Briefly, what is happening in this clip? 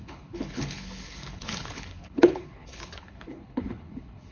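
Plastic packaging crinkling and rustling as new plastic storage containers are handled and unwrapped, with a few sharp knocks of containers and lids set down on the counter.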